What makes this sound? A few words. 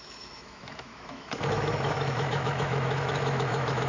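motorcycle engine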